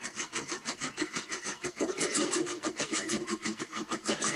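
Quadruped robot dog walking, its feet striking the floor in a rapid, even patter of faint light taps, about eight to ten a second.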